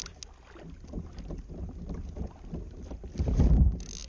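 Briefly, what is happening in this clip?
Wind buffeting the microphone and sea water slapping against a plastic fishing kayak, a steady rumbling hiss.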